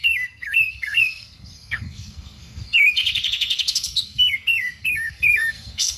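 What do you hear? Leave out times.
Olive-winged bulbul (kapas tembak) calling over and over.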